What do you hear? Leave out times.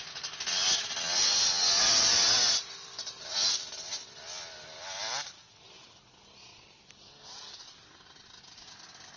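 Two-stroke KTM dirt bike run hard on loose sand, its engine note rising and falling with the throttle in loud surges.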